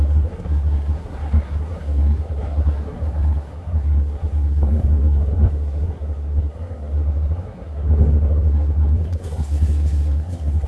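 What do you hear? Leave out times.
Wind buffeting the phone's microphone on a boat deck: a loud low rumble that cuts in and out in irregular gusts. Faint clicks and rustles from a dog chewing a treat sit underneath.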